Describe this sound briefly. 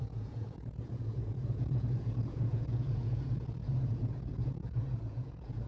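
A bus engine and road noise heard from inside the cab while driving, a loud steady low drone.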